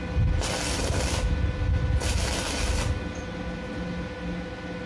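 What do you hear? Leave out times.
Electric arc welder striking and holding an arc to tack-weld a steel rail.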